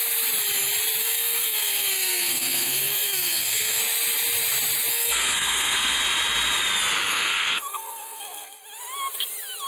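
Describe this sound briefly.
Handheld rotary tool running with a buffing wheel, polishing the metal handset of an antique magneto telephone.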